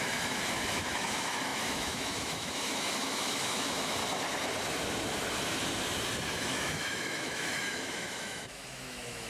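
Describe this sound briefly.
An intermodal freight train's container wagons passing at speed: a loud, steady rush of wheels on rail.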